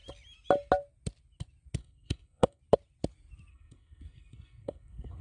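Wooden pestle pounding green chillies, garlic, ginger and onion into a paste in an earthenware kundi mortar: a quick run of sharp knocks, about three a second, some with a short ringing note. The pounding stops about three seconds in, leaving birds chirping and one last knock near the end.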